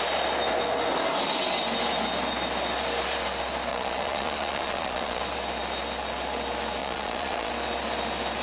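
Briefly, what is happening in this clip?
Long Island Rail Road DE30AC diesel locomotive and train standing at the platform with a steady engine hum.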